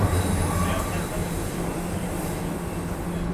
St Patrick Station, Toronto, ON, Canada - Toronto Subway, from St. Patrick to Spadina
Recorded while taking a TTC subway train from St. Patrick station to Spadina station.